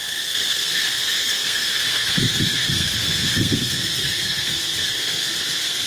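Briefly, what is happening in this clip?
Steady, high-pitched insect chorus droning without a break.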